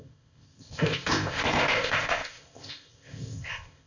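A dog and a kitten tussling: a burst of scrabbling and scuffling lasting about a second and a half, then a short, high-pitched animal cry near the end.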